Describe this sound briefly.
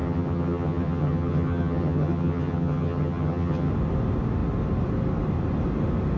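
Steady cabin noise inside an Airbus A320-214 in flight: the even low rumble of its CFM56 engines and the rush of air past the fuselage, with a few faint steady tones above it.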